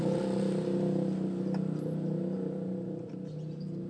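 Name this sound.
engine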